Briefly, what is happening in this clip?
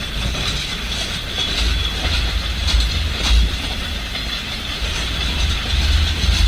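Freight train of empty log flatcars rolling steadily past with a low rumble and wheel clatter.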